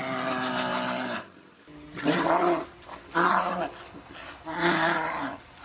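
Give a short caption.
Brown bear roaring.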